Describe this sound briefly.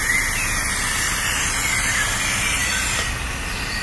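Birds chirping over steady outdoor background noise.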